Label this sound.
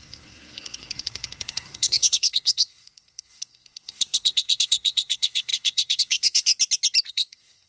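lovebird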